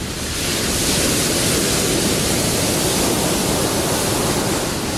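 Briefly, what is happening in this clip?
Ocean waves breaking.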